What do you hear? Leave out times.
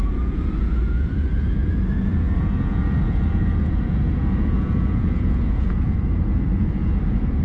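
Boeing 737-800's CFM56 jet engines heard from inside the cabin.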